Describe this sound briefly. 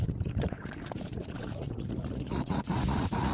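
Airbrush spraying in short, intermittent hisses, mixed with scraping, rustling and clicking handling noise and a low, uneven rumble.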